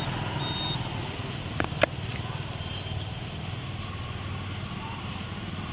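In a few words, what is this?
vehicle engine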